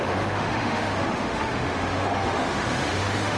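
A motor vehicle's engine running close by: a steady low hum under a dense, steady noise, the hum growing stronger near the end.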